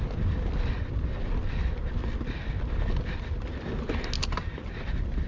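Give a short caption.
Wind buffeting the microphone over the constant rattle and knock of a mountain bike riding over rough trail.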